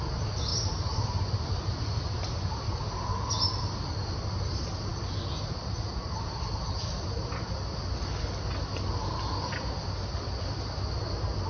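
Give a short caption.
Steady high insect drone, the chirring of crickets or cicadas, over a low rumble, with short chirps and calls now and then.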